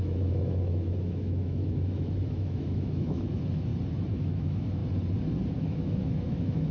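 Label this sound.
rumble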